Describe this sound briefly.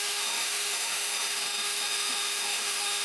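Electric hand mixer with twin wire beaters whipping instant coffee, sugar and hot water in a glass bowl, its motor running with a steady whine.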